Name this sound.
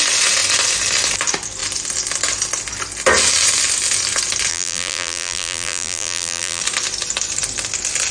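sizzling butter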